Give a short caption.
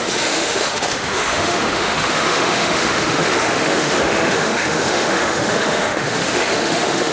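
Skateboard wheels rolling over brick paving, a steady rumble.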